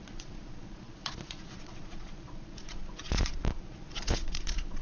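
Hard plastic knocks and scraping as the Dell Inspiron N7110 laptop's plastic base is handled on a desk: scattered clicks, two sharp knocks about three and a half seconds in, and a short clatter just after.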